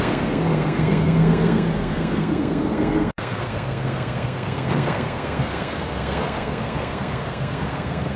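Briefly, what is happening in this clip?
Outboard engines on center-console fishing boats running at speed through choppy water. A low, steady engine drone sits over the rush of hull spray and breaking waves.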